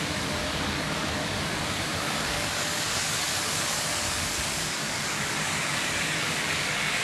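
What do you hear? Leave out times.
Two Kato N-scale bullet-train models running at full throttle: a steady rushing whir of the small metal wheels and motors on the track, holding even throughout.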